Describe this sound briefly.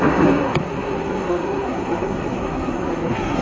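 Auto repair shop background.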